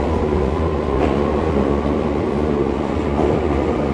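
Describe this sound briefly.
Nagano Electric Railway 8500 series electric train pulling away into an underground tunnel.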